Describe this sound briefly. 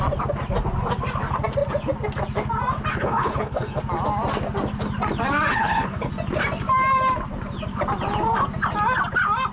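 Chickens clucking and calling again and again, many short calls overlapping, over a steady low hum.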